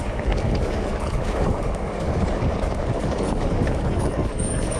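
Mountain bike rolling over a rough trail: a steady rumble of tyres on the ground, with scattered clicks and rattles from the bike.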